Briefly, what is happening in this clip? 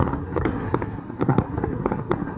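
Large professional fireworks display.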